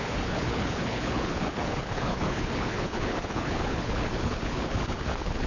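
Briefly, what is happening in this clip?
Steady loud rushing noise of wind over the onboard camera's microphone as the Multiplex EasyStar 2 RC plane flies and banks.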